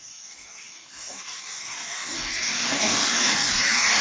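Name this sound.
machine noise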